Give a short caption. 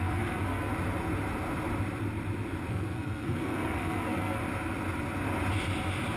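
Steady wind rushing over a helmet-mounted camera's microphone while flying under an open parachute canopy, swelling and easing a little as the canopy moves.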